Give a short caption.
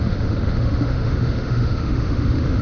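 Toy RC rock-crawler truck driving over concrete and rough ground, picked up by a camera mounted on the truck: its small electric motor and gearbox give a steady hum with a whine that rises and falls with speed, plus rattling over the surface.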